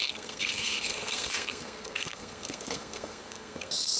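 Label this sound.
bag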